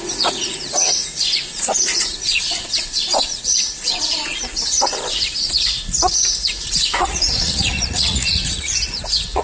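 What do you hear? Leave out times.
Young chicks peeping continuously in rapid, overlapping high-pitched chirps, with occasional lower clucks from the mother hen and scattered short clicks.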